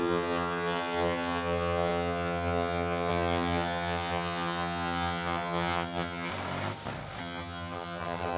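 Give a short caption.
Diesel engine of a truck-pulling truck running hard under load as it drags the weight-transfer sled, its pitch slowly rising and falling.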